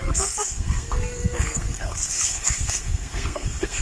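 Chickens clucking in the background over the rustle and scrape of stem cuttings being pushed into dry, crumbly soil.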